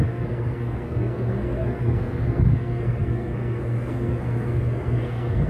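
A steady low hum with a faint rumbling haze over it, and one brief louder low bump a little under two and a half seconds in.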